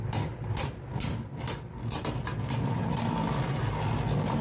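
Two Beyblade spinning tops whirring in a plastic stadium and clashing, with repeated sharp clacks at irregular intervals over a steady spinning whir.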